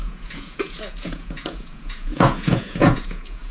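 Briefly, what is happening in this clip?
Hand-held plastic spiral potato cutter being pressed and twisted into a potato on a metal skewer: irregular scraping and small clicks as the blade cuts.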